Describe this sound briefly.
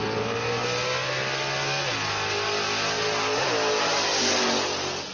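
Racing car engines revving up and down, their pitch repeatedly climbing and dropping, with tyre squeal.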